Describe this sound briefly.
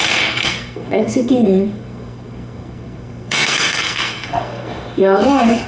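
Hard plastic game pieces and hands clattering and tapping on a glass tabletop.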